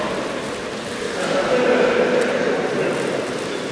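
Audience applauding in a large echoing hall, a steady spell of many hands clapping as an award is handed over.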